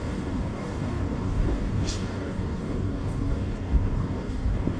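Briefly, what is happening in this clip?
Outdoor pedestrian-square street ambience.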